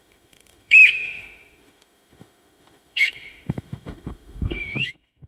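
Three short, high-pitched whistled notes, the first and loudest about half a second in, the last one wavering. Several dull knocks come in the last two seconds, between the second and third notes.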